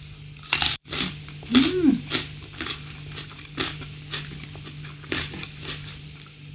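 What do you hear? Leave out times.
Close-miked chewing with many crisp crunches as a mouthful of a rice meal with fried salted fish and young jengkol is eaten.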